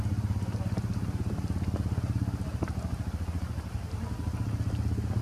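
A low engine running steadily, a rapid even throb.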